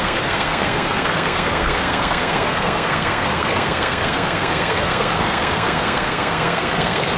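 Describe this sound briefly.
Rocky mountain waterfall: water rushing and splashing over rocks in a steady, even wash, with a few small splashes standing out now and then.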